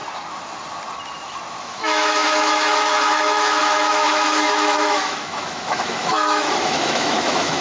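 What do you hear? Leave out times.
Indian Railways locomotive horns sounding as trains pass.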